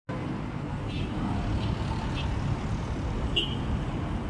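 Steady low rumble of street traffic, with a few faint short high chirps over it.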